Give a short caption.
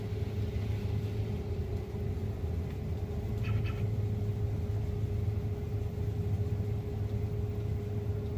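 Combine harvester running while harvesting corn, heard from the operator's cab: a steady low engine and threshing-machinery drone with a steady whine on top.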